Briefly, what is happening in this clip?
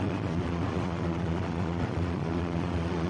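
Steady road traffic noise from passing vehicles, with a few brief crinkles of aluminium foil being rolled and folded around a kebab wrap.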